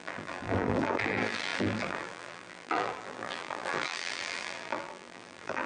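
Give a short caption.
Wooden standoff blocks and tools being handled and set down on a wooden workbench: scattered knocks, thunks and clatter.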